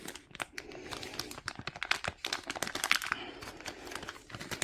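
Clear plastic toolkit bag crinkling as hands work at it, trying to pull the plastic tray out: an irregular run of sharp crackles.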